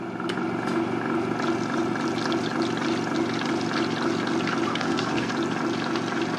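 Vitamix Professional Series 500 blender's 2-peak-horsepower motor running steadily at a low speed setting, churning half a container of warm water with a few drips added into foam.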